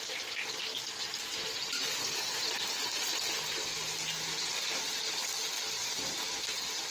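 Sliced onions sizzling steadily in hot oil in a large iron kadai as they are stirred with a metal slotted spoon, with one sharp knock of the spoon about one and a half seconds in.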